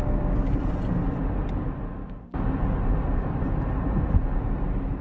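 Steady low rumble of a moving vehicle or road traffic, cut off abruptly about two and a half seconds in and then resuming.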